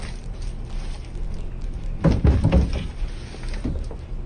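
A few dull thumps close together about two seconds in, over a low steady hum.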